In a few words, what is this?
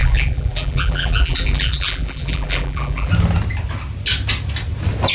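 lovebird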